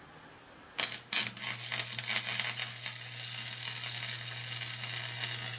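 Wire-feed welder arc striking about half a second in with a few sharp pops, then settling into a steady crackling sizzle over a low hum, as a weld bead is laid on a worn steel forging die to build it back up.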